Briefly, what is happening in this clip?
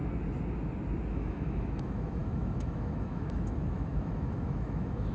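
Steady in-flight cabin noise of an Airbus A320neo: a continuous rumble of engines and airflow.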